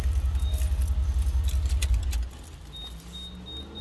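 A vehicle engine idling with a heavy, evenly pulsing low rumble that cuts off abruptly about two and a half seconds in, leaving a faint low hum.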